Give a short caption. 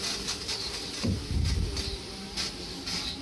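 Steady hiss of steam from a steam launch's engine and boiler.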